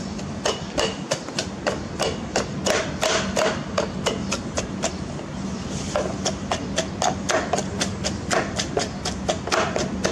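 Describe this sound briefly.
Wooden muddler pounding cucumber in a stainless steel cocktail shaker tin.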